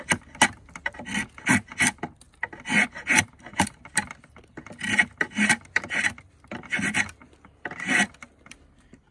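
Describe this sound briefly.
Draw knife shaving a black locust peg blank on a shave horse, in repeated pull strokes as the blank is squared.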